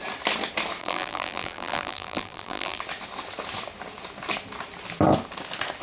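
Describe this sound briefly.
Crinkling and crackling of snack food and its packaging being handled and eaten.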